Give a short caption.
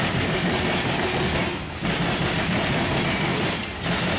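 A freight train's hopper cars roll past, a loud steady rumble and clatter of steel wheels on rail.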